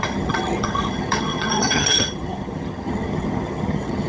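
A metal teaspoon clinking against a small glass bowl while paprika is shaken from a plastic-capped spice jar: a run of light clicks and taps, the loudest clink about two seconds in, then quiet.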